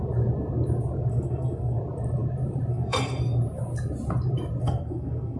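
A fork set down on a plate with one sharp, ringing clink about two and a half seconds in, followed by a few lighter knocks of tableware, over a steady low hum in the room.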